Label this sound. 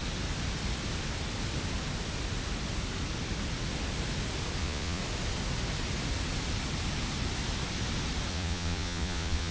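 spillway water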